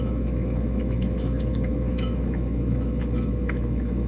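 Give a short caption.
Cat eating from a bowl.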